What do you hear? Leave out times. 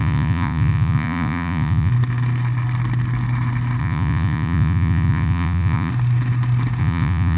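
ParkZone Radian electric glider's brushless motor and folding propeller running at a steady pitch.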